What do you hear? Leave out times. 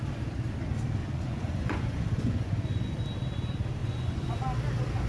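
Busy street-market ambience: background chatter of vendors and shoppers over a steady low rumble of motorbike engines.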